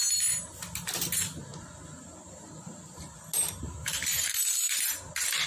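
Metal tools clinking and scraping against engine parts in short irregular bursts, one near the start, one about half a second in and a longer cluster in the second half.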